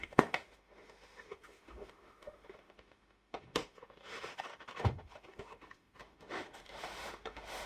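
Cardboard box of a model railway coach being handled and opened: two sharp clicks just under half a second in, then rustling and scraping of the cardboard flap and the clear plastic tray as the insert is pulled out.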